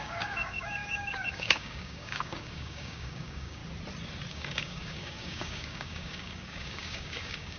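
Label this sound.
rooster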